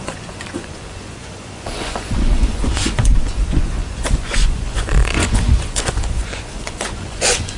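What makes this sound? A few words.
cat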